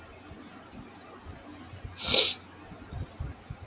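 A single short, hissy, breath-like burst of air noise about two seconds in, from the person at the microphone, followed by a few soft low thumps over faint room tone.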